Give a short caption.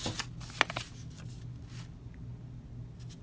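Paper and packaging rustling and crinkling as they are handled.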